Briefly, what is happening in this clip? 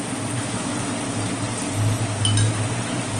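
Sliced onions frying in oil in an iron karahi, a steady sizzle.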